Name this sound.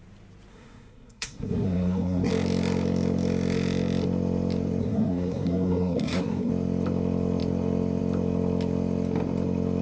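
vortex mixer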